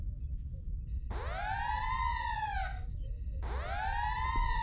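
Red-alert alarm siren sounding twice, each call rising and then falling in pitch over about a second and a half, over a steady low rumble.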